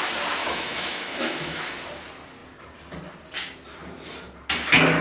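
Handheld shower spraying water onto a wet Belgian Malinois in a tiled shower, dying away after about two seconds. Near the end come a sharp knock and a brief louder noise.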